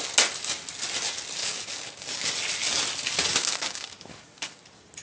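Plastic packaging crinkling as an accessory is unwrapped by hand, dying down about four seconds in, with one light click shortly after.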